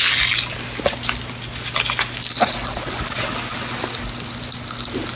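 Pop Rocks popping candy crackling in an open mouth: a faint, rapid scatter of tiny pops and snaps, thickest from about two seconds in, after a short hiss as the candy is tipped in at the start.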